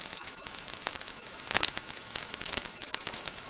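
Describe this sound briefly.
Cut branches and twigs crackling and snapping as they are gathered by hand and stuffed into a large sack.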